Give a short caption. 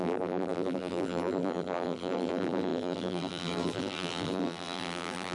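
SNCF AGC bi-mode railcar (B 81500 series) passing close by, its wheels knocking rapidly over rail joints.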